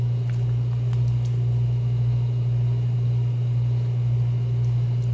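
A steady low hum, with a few faint soft clicks from a silicone spoon stirring stew in an aluminium pressure cooker pot.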